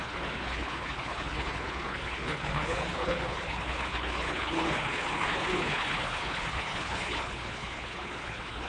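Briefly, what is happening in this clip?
Steady background ambience of low rumble and hiss.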